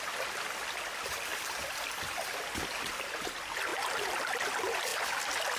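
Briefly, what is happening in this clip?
Shallow stream running over rocks.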